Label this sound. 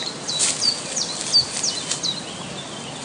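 songbird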